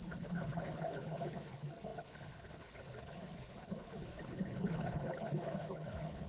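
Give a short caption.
Muffled underwater ambience recorded through a camera housing.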